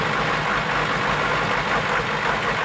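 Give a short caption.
1965 Allis-Chalmers 190XT's six-cylinder turbo diesel engine idling steadily.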